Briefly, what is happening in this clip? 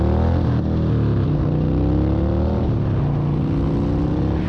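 Harley-Davidson Softtail's V-twin engine running under way. It eases off and runs lower for a while.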